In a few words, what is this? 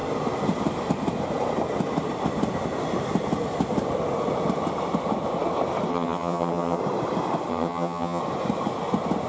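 train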